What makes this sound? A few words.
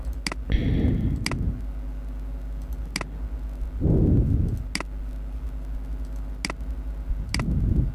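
computer mouse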